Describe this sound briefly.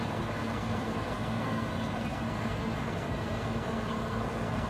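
Bizon Super combine harvester working in the field: its engine and threshing machinery run with a loud, steady mechanical noise and a low, even hum.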